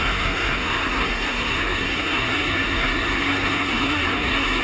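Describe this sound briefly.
Suzuki DR-Z dual-sport motorcycle's single-cylinder four-stroke engine running steadily at road cruising speed, heard from the rider's seat with wind rushing past.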